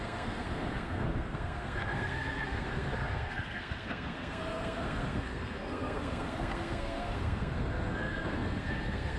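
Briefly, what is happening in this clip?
Onboard sound of an electric go-kart at racing speed.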